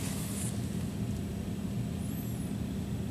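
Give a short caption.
Steady low rumble with a constant hum, like a motor running.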